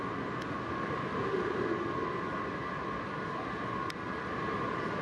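Kawasaki 7000-series Metro train leaving through the tunnel, a steady high-pitched whine carrying through the station. Two faint clicks, about half a second in and about three and a half seconds in.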